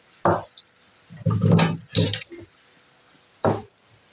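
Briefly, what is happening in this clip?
Handling knocks and thuds as a ceiling fan capacitor and tools are worked and set down on the work surface.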